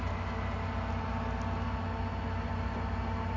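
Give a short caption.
Steady low electrical hum with a faint constant whine, from a running small motor.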